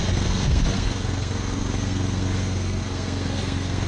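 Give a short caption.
Petrol walk-behind lawn mower engine running steadily under load.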